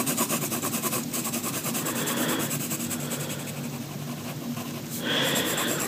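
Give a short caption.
Graphite pencil shading on paper: faint, continuous scratching of the lead stroked back and forth to fill in an area.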